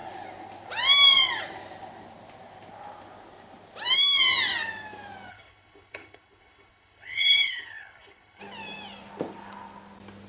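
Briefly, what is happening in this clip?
British Shorthair cat meowing.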